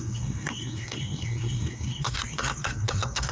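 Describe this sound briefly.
A deck of tarot cards being shuffled by hand.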